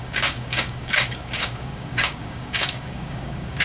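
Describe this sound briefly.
Irregular light metallic clicks and taps, about a dozen, as the throttle and accelerator pump lever linkage of an Autolite 1100 one-barrel carburetor is worked by hand.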